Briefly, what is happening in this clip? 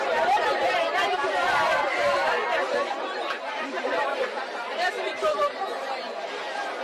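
People talking continuously, several voices overlapping in chatter.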